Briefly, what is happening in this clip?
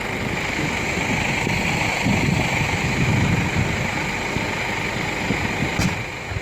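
A steady rumble of engine and fire noise.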